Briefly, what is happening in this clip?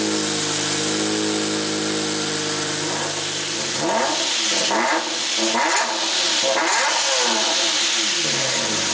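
Lamborghini Murciélago LP670-4 SV's V12 idling steadily through a Tubi aftermarket exhaust.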